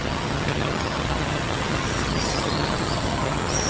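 A steady rushing noise of wind and surf on a sea cliff, with the high, gliding chirps of a flock of swallows twice in the second half.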